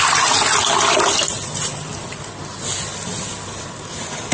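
Tamarind water pouring in a stream into a pan of tempered rasam ingredients, dying away about one and a half seconds in. Afterwards, quieter stirring with a wooden spatula and a single light knock near the end.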